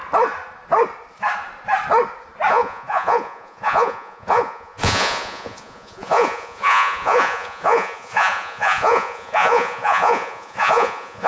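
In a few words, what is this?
dog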